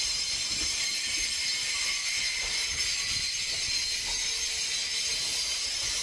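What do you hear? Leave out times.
JR East E231-series electric train moving slowly over yard tracks, its steel wheels squealing loudly against the rails.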